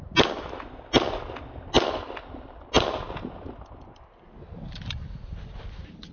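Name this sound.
pistol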